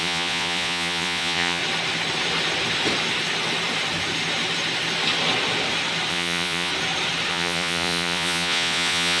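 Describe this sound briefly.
Sawmill machinery running steadily: a constant, loud mechanical noise with a faint low hum underneath and a few light knocks.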